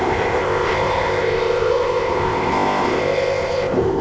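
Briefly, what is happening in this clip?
Holden Torana touring car's V8 engine under hard acceleration, heard from inside the cockpit, its pitch climbing and dropping through gear changes.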